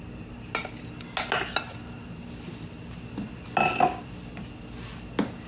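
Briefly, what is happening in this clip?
A few sharp knocks and clinks as diced ham is tipped from a plastic container into a nonstick frying pan.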